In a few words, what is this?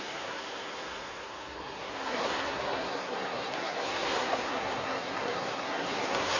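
river water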